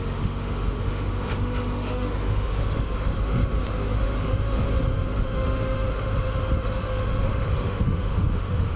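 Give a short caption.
Wind rushing over the microphone on a motorcycle riding a rain-soaked road, with the hiss of tyre spray and a faint engine drone that slowly rises and falls in pitch.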